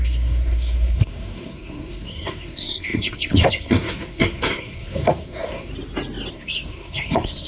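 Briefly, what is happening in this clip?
Small birds chirping and tweeting throughout.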